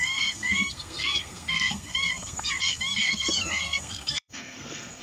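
A large flock of waterbirds calling: many short calls overlapping in quick succession, each rising and then falling in pitch. The calls cut off abruptly about four seconds in, leaving a quieter background.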